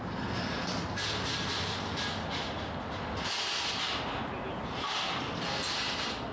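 Outdoor street traffic: a steady rumble of vehicles, with several passing swells of louder tyre and engine noise.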